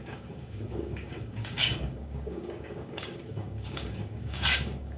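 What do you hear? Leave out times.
A kitchen knife slicing a steamed colocasia-leaf (patra) roll on a stainless steel plate, the blade striking the steel in several sharp clicks.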